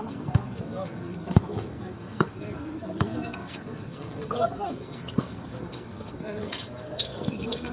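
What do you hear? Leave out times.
Basketball bouncing on an outdoor hard court, with many short thuds throughout.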